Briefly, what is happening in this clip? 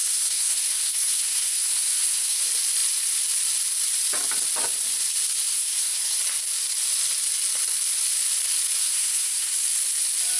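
Chicken breast slices sizzling in hot oil in a cast-iron skillet, a steady loud hiss, with a few short clinks of metal tongs against the pan as the pieces are turned.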